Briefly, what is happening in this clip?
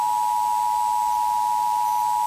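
Emergency Alert System attention signal: two steady sine tones near 1 kHz (the 853 and 960 Hz EAS pair) sounding together.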